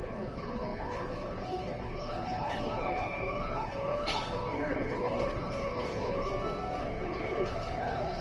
Shihjia Station, Kaohsiung Mass Rapid Transit - The train stops
MRT platform, The train stops beeping sound, Sony PCM D50